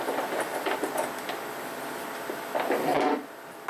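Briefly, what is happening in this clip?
Hard plastic clicking and rattling as a yellow plastic road barricade lamp is handled, its key-locked bolt being worked. Small clicks run through the first part.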